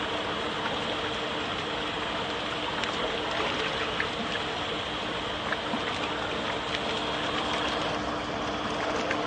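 Wafer batter mixer running: a steady machine hum with the wet churning of thick batter in its stainless steel tank. It cuts off abruptly near the end.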